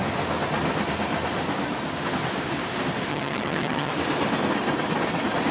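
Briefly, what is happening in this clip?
Mainline freight train of refrigerated boxcars and tank cars rolling past at speed: a steady loud rumble of steel wheels on rail, with a quick, continuous clacking as the wheels cross the rail joints.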